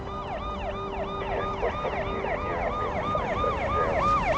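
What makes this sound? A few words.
police siren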